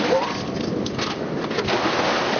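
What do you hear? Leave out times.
Busy food-factory noise: continuous clattering and rattling of machinery and steel bowls.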